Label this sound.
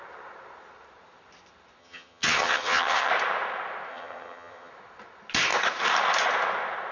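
rifle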